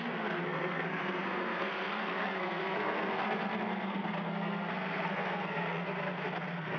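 Several short-track race car engines running together as the pack laps the oval, a steady loud drone of overlapping engine notes.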